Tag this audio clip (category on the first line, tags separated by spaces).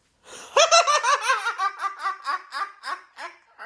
Sound effects > Human sounds and actions
evil joker laugh